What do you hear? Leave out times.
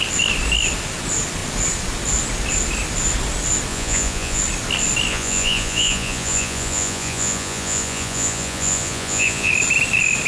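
Outback insects.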